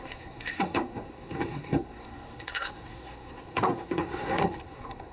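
Truck air-brake hoses with their metal gladhand couplings, and the trailer electrical cable, being hung up on the holders on the back of a tractor cab: a handful of scattered clunks and clicks as the couplings knock on their mounts, the loudest two a little before the end.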